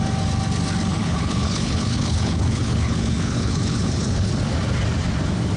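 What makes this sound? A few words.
freight train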